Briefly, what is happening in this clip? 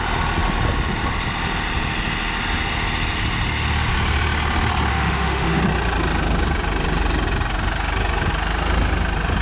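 Swaraj 744 FE tractor's three-cylinder diesel engine running steadily under load while pulling a seven-tine cultivator.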